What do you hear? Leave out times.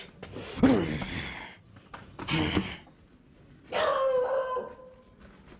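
A dog barking repeatedly, about six calls in all. Some are short barks and some are drawn out into longer, steady-pitched whines.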